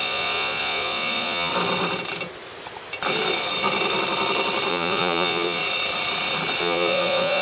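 Electric bicycle hub motor spinning on the bench, driven by a Lyen 18-FET controller: a quiet whine of steady high tones. It cuts out briefly about two and a half seconds in, and near the end a clearer whining tone comes in and rises slightly.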